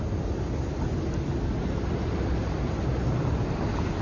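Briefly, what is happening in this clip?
Steady low rumble of city street traffic, with no distinct individual events.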